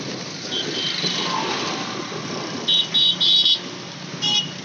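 Road traffic noise, with a run of short, high-pitched beeps starting about two and a half seconds in.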